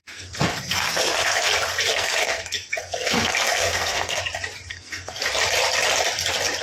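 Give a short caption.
Pasta boiling in a wide metal pan of water.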